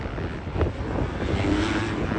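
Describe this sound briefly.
Motocross bike engines on a dirt track, revving up and dropping off again and again as riders accelerate and ease off.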